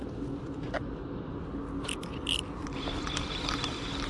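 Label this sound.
ambient rumble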